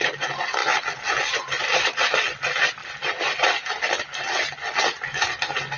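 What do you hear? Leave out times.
Plastic food packet crinkling and crackling as it is squeezed, worked and opened by hand, a continuous irregular rustle.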